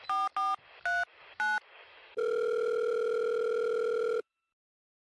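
Phone keypad tones: four short two-note beeps as a number is dialed. About two seconds in, a two-second ringback tone sounds while the call rings through, then stops.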